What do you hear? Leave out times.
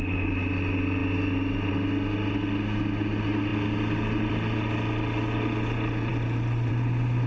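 Motorcycle engine running steadily at cruising speed with wind rushing over the microphone.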